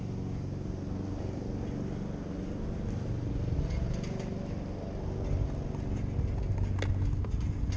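Wind rushing over the microphone and bicycle tyres rolling on asphalt, a steady low rumble, with a few sharp clicks near the end.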